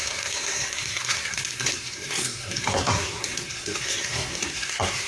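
Wooden spatula stirring and scraping half-cooked basmati rice, its liquid fully absorbed, around a wide pan. Faint, with soft knocks of the spatula on the pan, the loudest about three seconds in and another near the end.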